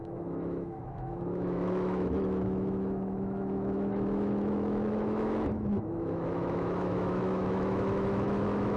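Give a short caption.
Ford Focus ST track car's engine, heard from inside the cabin while being driven hard. The revs climb in long pulls and fall away several times as it accelerates and slows for corners.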